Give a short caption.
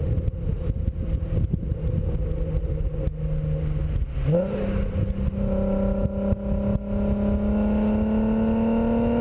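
2004 VW R32's 3.2-litre VR6 heard through a BlueFlame non-resonated cat-back exhaust while driving.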